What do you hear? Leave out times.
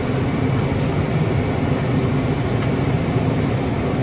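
Steady rush of air from a 2008 Mercury Grand Marquis's climate-control blower running nice and strong through the floor vents, over the car's V8 idling underneath. The steady airflow shows the repaired EATC vacuum controls are now routing air correctly.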